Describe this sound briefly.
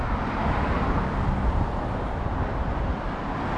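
City street traffic: cars and other motor vehicles driving past on a busy road, a continuous wash of engine and tyre noise that swells and fades as several vehicles pass.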